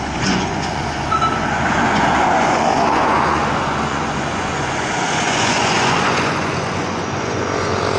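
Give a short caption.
Steady low idle of a diesel engine on a roadside with vehicles passing by, three rising-and-falling swells of engine and tyre noise, the last from a passing motorcycle.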